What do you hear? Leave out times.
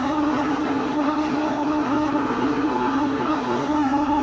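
Small toy boat's motor running at speed with a steady whine over water spray.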